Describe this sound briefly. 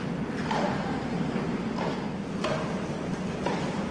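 Tennis rally.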